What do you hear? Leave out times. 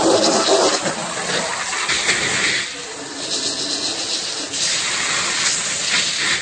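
Water from a hose spraying against a window and the house wrap around it, in a water test of the flashed window for leaks.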